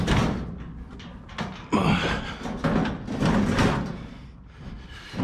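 Sheet-metal bangs and clanks, four or so in a few seconds, with a short scrape about two seconds in, from a discarded clothes dryer being handled on a trailer.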